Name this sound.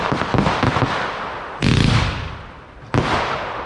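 fireworks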